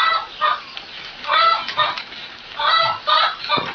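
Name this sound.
poultry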